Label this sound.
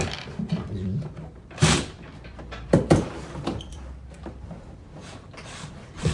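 cordless drill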